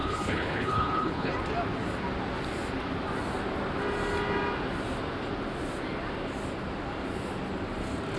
vancouver - west cordova street - broom, construction, traffic
a streetworker cleaning the street with a broom, traffic passing by, in the distance a heavy street construction going on
soundmap international
social ambiences/ listen to the people - in & outdoor nearfield recordings